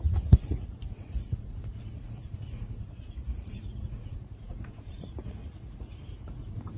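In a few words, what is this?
ambience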